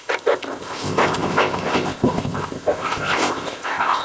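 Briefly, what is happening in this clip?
A flock of hens clucking continuously while they feed, with many quick sharp taps of beaks pecking at crisp pork crackling pieces on the ground.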